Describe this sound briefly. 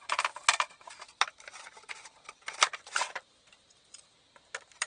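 Scattered light clicks, taps and knocks of wooden drawer parts being handled and fitted together during a glue-up.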